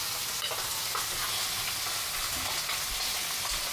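A few sharp clinks of a metal utensil against a plate and the steel counter as a hot boil-in-bag rice pouch is set down, over a steady hiss.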